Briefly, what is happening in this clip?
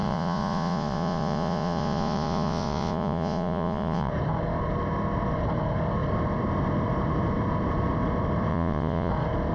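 Motorcycle engine running at a steady cruising speed, heard from on the bike.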